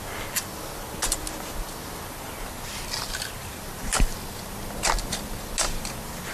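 Scattered light clicks and knocks, about six over several seconds, the sharpest a little past four seconds and again near six, from hands handling a small pot and soil while setting in a plant.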